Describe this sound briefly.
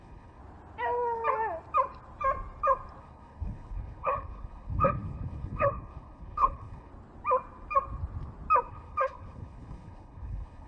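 Beagles baying while running a rabbit: many short repeated bawls mixed with a few longer drawn-out howls.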